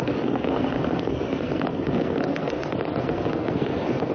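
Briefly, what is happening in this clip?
New Year's fireworks display: a dense, continuous crackle of bursts.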